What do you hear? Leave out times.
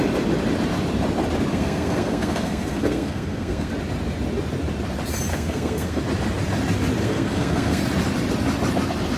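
Freight train cars rolling past at close range: a steady, loud rumble of steel wheels on rail, with scattered sharp clicks as the wheels cross the rail joints.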